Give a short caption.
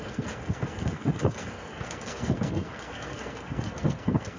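State transport bus running along a highway: steady engine and road noise, with wind on the microphone at the open door.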